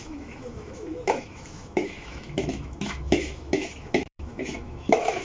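Shredded cabbage being tipped from a plastic bowl into an enamel pot of broth: a run of irregular short knocks and scrapes as the bowl meets the pot and a hand pushes the cabbage out, louder in the second half.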